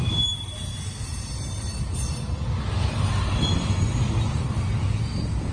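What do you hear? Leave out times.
Double-stack container cars of a CSX intermodal freight train rolling past, a steady low rumble of wheels on rail with brief high wheel squeals now and then.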